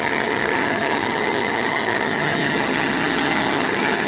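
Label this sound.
vacuum cleaner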